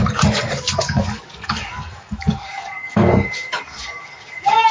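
Water splashing in a metal kitchen sink as hands wash something in the basin, with irregular knocks and clatter against the sink, the loudest about three seconds in. A brief pitched sound comes near the end.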